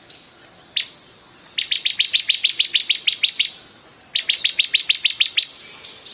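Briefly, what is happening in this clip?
Caged ciblek kristal (bar-winged prinia) singing vigorously.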